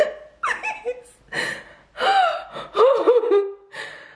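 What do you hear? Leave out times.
A woman laughing hard in repeated bursts, catching her breath with gasps in between.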